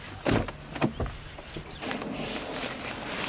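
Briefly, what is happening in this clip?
A couple of sharp knocks.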